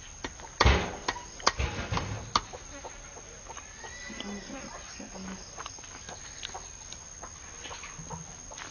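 Small knife cutting and scraping fresh coconut flesh, a string of sharp clicks in the first couple of seconds, then fainter scraping over a steady high hiss.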